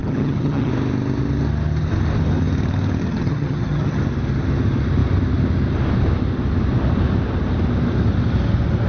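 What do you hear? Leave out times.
Honda Valkyrie F6C's flat-six engine running at low road speed, with wind noise over the microphone.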